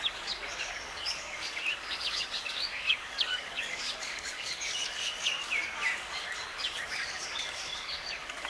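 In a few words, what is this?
birds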